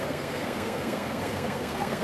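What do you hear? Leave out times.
Steady rush of running water from a stream swollen by rain and flood.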